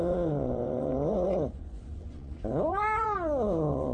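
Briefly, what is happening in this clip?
Domestic cat giving two long, drawn-out yowls while being held and hugged.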